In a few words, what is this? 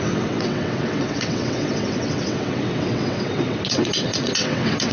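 pipe cutter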